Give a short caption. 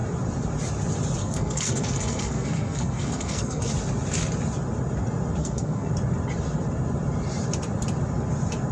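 Hanshin 9300 series electric train running steadily, a low continuous rumble with scattered clicks.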